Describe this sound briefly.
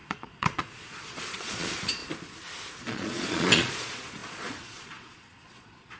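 Clatter of tools and plywood blanks being handled on a wooden workbench, with a steel ruler being laid out: a run of small clicks and knocks.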